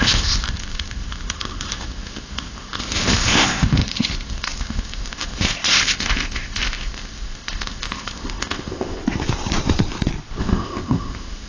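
Small fire of thin dry twigs burning on snow, crackling with irregular sharp pops and snaps.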